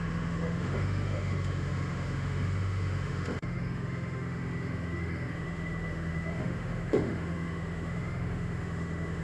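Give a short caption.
Four-cylinder Detroit diesel engine of an old 2.5-ton truck idling steadily.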